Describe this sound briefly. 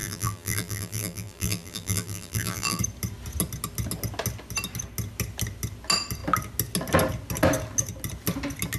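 A fork beating egg in a ceramic bowl.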